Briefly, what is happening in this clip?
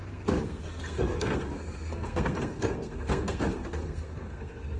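Truck engine idling, a steady low rumble with an uneven pulsing over it.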